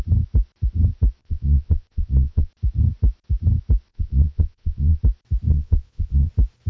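Heartbeat recorded by stethoscope at the cardiac apex: a fast run of beats with a uniform, low-pitched diastolic rumble between them, the murmur of mitral stenosis. The beats stop shortly before the end.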